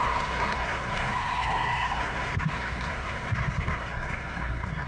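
Large audience applauding, with a long shout from one voice rising above the clapping about one and a half seconds in and a sharp thump at about two and a half seconds. The applause tapers off toward the end.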